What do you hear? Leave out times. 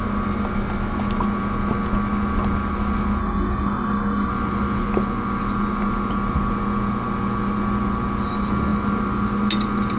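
Steady hum with a couple of level tones, and a few light clinks as glass laboratory flasks are handled.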